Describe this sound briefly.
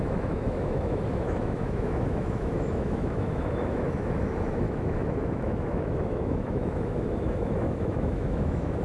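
Steady wind rush and tyre and road noise from a car driving at highway speed, heard through a microphone mounted outside on the car's body.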